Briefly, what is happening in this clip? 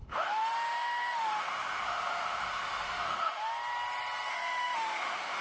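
Homemade battery chainsaw, a 12-volt DC boat-winch motor driving an old McCulloch chainsaw's chain, running with a steady electric whine.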